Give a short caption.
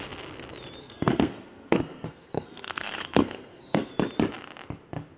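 Fireworks display: a quick series of about twenty sharp bangs from bursting shells.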